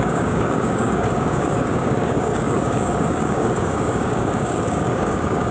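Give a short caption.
BMW R 1200 GS motorcycle riding at cruising speed: steady rush of wind and road noise with the boxer-twin engine droning evenly underneath.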